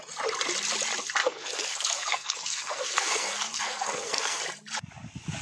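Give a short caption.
Hand splashing and scooping in a shallow muddy stream: water trickling and splattering with many small splashes.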